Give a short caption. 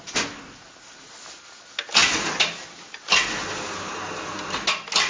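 1984 Geijer-Hissi platform lift (an imported Hiro Lift) operated from its control buttons. A few knocks and clicks come first.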